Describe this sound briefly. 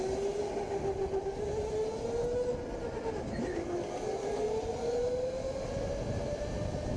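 Onboard sound of an electric go-kart: the motor's whine rising and falling in pitch with speed through the corners, over road and tyre noise.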